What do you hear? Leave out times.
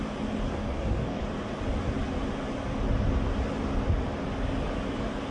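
City street traffic with trolleybuses and buses moving over a slushy road, wind buffeting the microphone.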